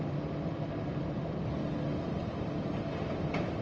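Steady low machine hum and rumble with a faint steady tone, even throughout, with no distinct knocks or clicks.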